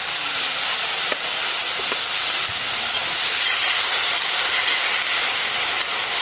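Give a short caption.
Canned tomatoes and onions frying in a hot cast-iron pot.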